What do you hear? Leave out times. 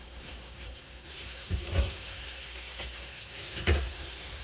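Water running steadily like a tap.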